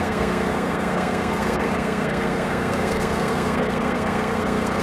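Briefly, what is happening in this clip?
Steady low hum of workshop background noise with a few faint steady tones and no distinct tool sounds.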